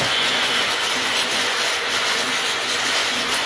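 Paper tissue rustling and crinkling in the hands as it is wiped over a lip-colour tube, with a short louder crumple right at the start and softer handling noise after.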